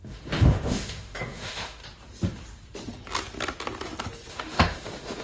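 Hands handling a cardboard box on a tabletop: three dull knocks, the loudest about half a second in, with light rubbing and scraping of the cardboard between them.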